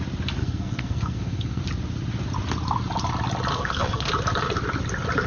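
Eating with bare hands: wet chewing and lip-smacking with scattered small clicks, busier in the second half.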